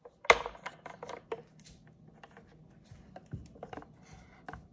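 Cuisinart sandwich grill being unlatched and its lid swung open: a sharp click about half a second in, followed by a run of smaller clicks and knocks from the latch and hinged lid.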